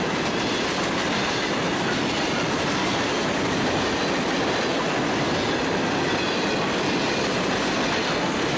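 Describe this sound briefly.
A long string of steel open hopper freight cars rolling steadily past close by: a continuous rumble and rattle of steel wheels on rail, with clickety-clack and a faint thin squeal of wheels.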